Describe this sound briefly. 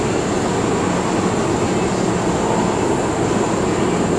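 A steady, even machine drone with no distinct events, and a faint steady high whine above it.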